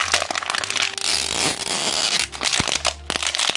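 Thin plastic wrapper being torn and peeled off a toy capsule ball by hand, crinkling and crackling with many small snaps.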